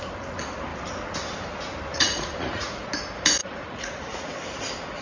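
Metal forks clinking against ceramic bowls during a meal: a few short, light clinks, the sharpest about two seconds and three and a half seconds in.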